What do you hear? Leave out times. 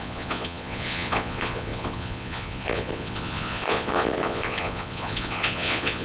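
Metal parts of a 1950 drill-milling machine's gear housing being handled and fitted together by hand.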